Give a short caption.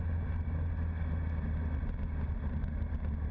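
Honda CBR1100XX Blackbird's inline-four engine running at a steady cruise while riding.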